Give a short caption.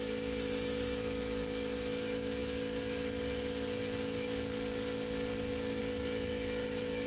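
Air compressor running with a steady, unchanging hum.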